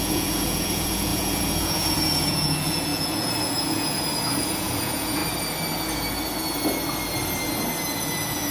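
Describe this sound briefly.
Siemens front-loading washing machine in its spin cycle.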